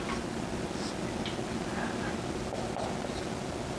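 Dry-erase marker writing on a whiteboard: faint short squeaks and strokes, with two sharper taps at about three seconds in.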